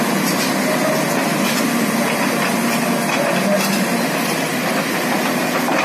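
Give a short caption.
A large excavator's diesel engine working under load while it drags a stripped excavator undercarriage, the steel tracks grinding, scraping and clanking over gravel.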